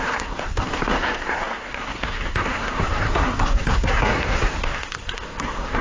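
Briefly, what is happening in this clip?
Mountain bike ridden over rocky, gravelly desert singletrack: knobby tyres crunching over loose dirt and rock, with frequent clicks and knocks from the chain and frame over the bumps.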